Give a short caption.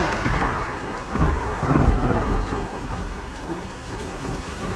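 Thunder rumbling over steady rain.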